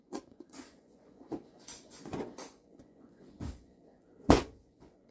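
Light clicks, knocks and rustles from a small latched box being handled, with one sharper knock about four seconds in.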